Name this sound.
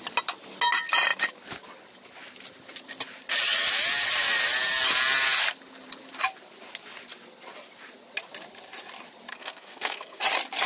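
jigsaw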